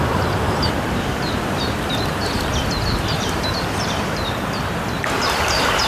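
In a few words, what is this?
bird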